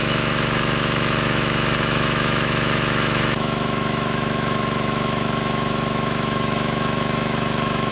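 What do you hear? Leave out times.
Small engine of a portable water pump running steadily, with water gushing from its discharge hose. The sound shifts abruptly a few times.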